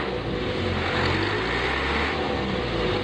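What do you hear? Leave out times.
Small dump truck's engine running loudly.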